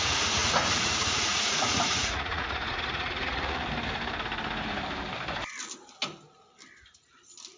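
Manufactured sand pouring off a tipped-up tractor trailer over a running tractor: a loud hissing rush with a low rumble. It cuts off abruptly about six seconds in, leaving a few scattered knocks.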